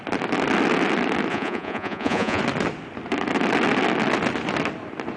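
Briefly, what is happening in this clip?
A dense barrage of aerial fireworks bursting and crackling almost without pause, with a few brief lulls.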